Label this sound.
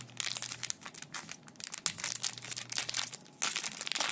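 booster pack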